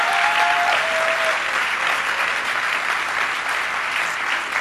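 Audience applauding steadily. A few held cheers from the crowd ride over the clapping in the first second and a half.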